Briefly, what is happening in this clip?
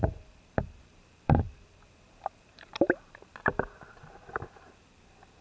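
Handling knocks from an underwater camera bumping against a water-filled plastic tub.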